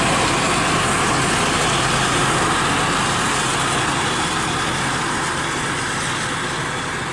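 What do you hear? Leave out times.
Claas Jaguar 870 forage harvester running under load while chopping maize, a steady engine and machine drone with the tractor and silage wagon running alongside.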